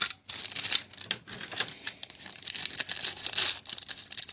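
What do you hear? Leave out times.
Plastic packaging being handled and pulled apart by hand.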